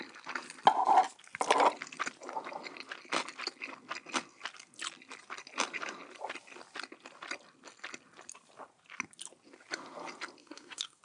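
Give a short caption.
Close-miked eating: a person biting into and chewing crunchy food, in a dense, irregular run of crisp crunches.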